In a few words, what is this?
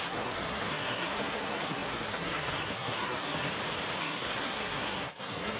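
river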